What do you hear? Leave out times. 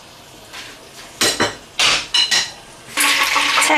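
Potato slices deep-frying in a wok of hot oil with a steady sizzle, and chopsticks and a wire strainer clicking against the wok as the slices are lifted out.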